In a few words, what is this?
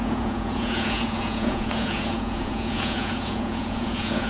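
cat brushing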